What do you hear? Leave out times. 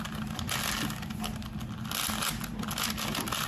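Plastic layers of a stickerless 4x4 Rubik's cube clicking and scraping as they are turned, in several short irregular bursts of half turns: the 4x4 edge-parity algorithm that swaps two unsolved opposite edges on the last layer.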